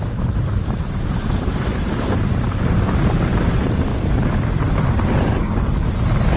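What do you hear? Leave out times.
Wind buffeting the microphone of a paraglider pilot's camera in flight.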